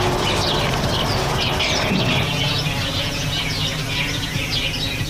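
Small birds chirping, many short high calls repeated quickly and faintly over a low background hiss.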